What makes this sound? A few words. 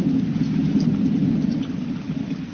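thunderstorm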